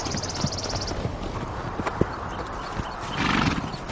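Horses: one gives a short whinny about three and a half seconds in, with faint hoof thuds.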